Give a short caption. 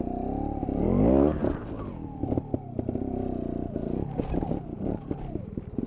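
Modern trials motorcycle ridden through a rocky section: the engine is blipped and revved again and again, its pitch rising and falling, over a steady run of knocks and clatter from the bike on the rocks.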